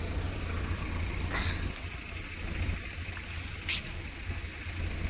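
Diesel engine of a JCB backhoe loader idling steadily, with two brief clinks about one and a half and four seconds in.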